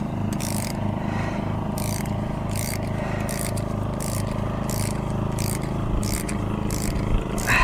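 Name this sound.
machine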